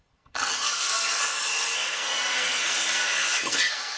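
Circular saw cutting through a pine board with its freshly cleaned and oiled blade: the loud cut starts abruptly about half a second in and lasts about three seconds. Then, with the cut through, the motor spins down with a slowly falling whine.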